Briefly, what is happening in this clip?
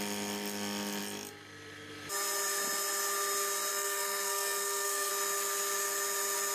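A homemade two-insert carbide end mill cutting a shoulder in cold-rolled steel on an old mill-drill. The cut is a loud, steady, ringing run with a faint regular pulsing.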